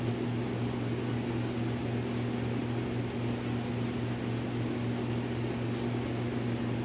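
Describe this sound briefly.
Steady low electrical hum over a constant hiss, the sound of a motor or fan running.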